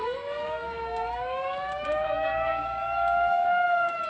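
Fire engine sirens wailing: two slow siren tones glide up and down, out of step with each other.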